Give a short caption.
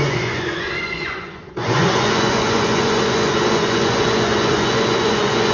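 Countertop blender motor running its timed smoothie program on a single-serve cup of mango mixture.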